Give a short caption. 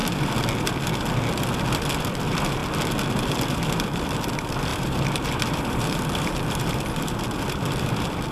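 Car driving on a country road, heard from inside the cabin: steady tyre and road noise with light rain hitting the windshield.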